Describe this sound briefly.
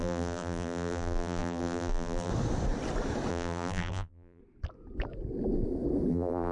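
Churning water and splashing at a waterproof action camera's microphone as it rides the outdoor wildwater rapids, with wind buffeting.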